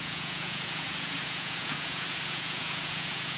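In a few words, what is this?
PVC pipe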